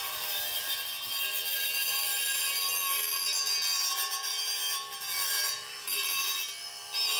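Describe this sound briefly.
A dense, steady buzzing chorus of night insects in a rice paddy.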